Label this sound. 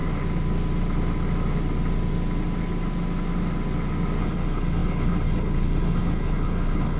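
hum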